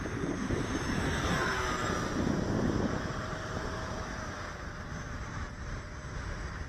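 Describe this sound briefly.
Twin electric motors and propellers of a Durafly Cessna 310 RC model plane whining in flight.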